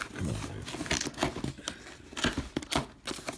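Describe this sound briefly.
Cardboard box being pried and torn open by hand, with sharp snaps of the flaps and paper tearing and crinkling.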